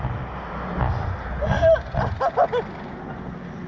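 Low rumbling noise on the ride's onboard microphone, with a woman laughing in short bursts from about one and a half seconds in.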